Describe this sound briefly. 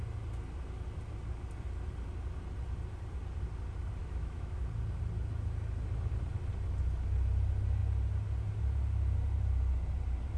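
Car running on a dirt track, heard from inside the cabin.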